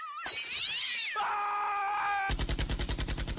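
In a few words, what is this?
cat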